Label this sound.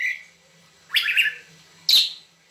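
magpie-robin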